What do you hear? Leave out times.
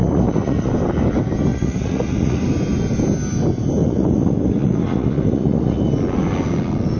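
Electric 500-size RC helicopter flying aerobatics: a steady low rushing from the spinning rotor blades, with a faint high motor whine that glides up and down as the pilot works the throttle and pitch.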